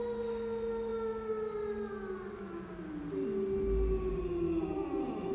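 Chamber choir holding sustained notes that slide slowly downward in pitch, one voice after another, in a long church reverberation, with a brief low rumble about three and a half seconds in.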